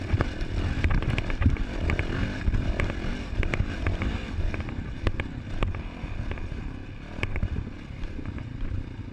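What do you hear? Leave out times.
Yamaha dirt bike's engine running under way on a rough dirt trail, heard from a camera mounted on the bike, with a heavy low rumble and many scattered clattering knocks from the bike over the bumpy ground.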